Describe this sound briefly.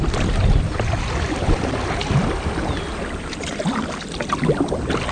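Kayak paddling: paddle strokes dipping and splashing in the river, with wind buffeting the microphone as a low rumble.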